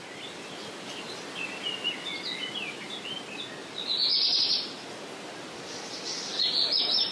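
Birds chirping over steady low background noise that slowly rises at the start. Two louder, rapid chattering calls come about halfway through and again near the end.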